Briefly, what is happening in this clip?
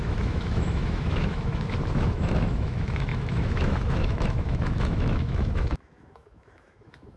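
Wind buffeting the microphone of a bicycle-mounted action camera while riding.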